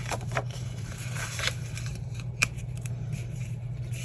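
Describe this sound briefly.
Paper planner pages and stickers handled: rustling and light scraping as the pages are shifted and a sticker is peeled off and pressed down by hand.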